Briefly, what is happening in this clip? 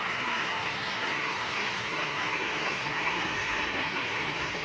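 Jet engines of a four-engine Boeing 747 freighter landing: a steady roar.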